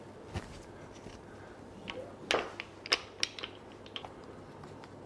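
Light clicks and knocks of the Amaran F21x's metal bracket being fitted onto a boom arm's grip head: a single click early, then a quick cluster of five or six sharp clicks a few seconds in, over a faint steady hum.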